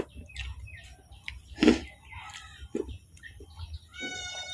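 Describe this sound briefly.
Close-up eating sounds: wet lip smacks, clicks and chewing as food is eaten by hand.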